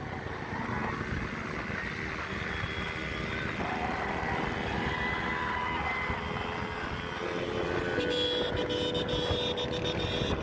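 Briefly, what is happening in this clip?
A pack of small commuter motorcycles riding together, their engines running steadily, with men's voices calling out over them.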